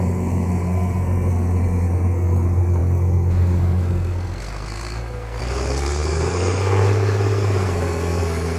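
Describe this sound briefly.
John Deere diesel engine of a Rába articulated tractor running steadily.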